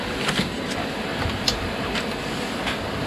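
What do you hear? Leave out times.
Steady low machinery hum.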